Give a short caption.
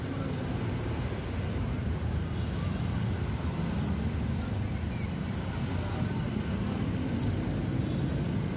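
Steady city street traffic noise, a continuous low rumble of road vehicles.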